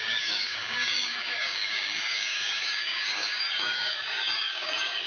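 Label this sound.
angle grinder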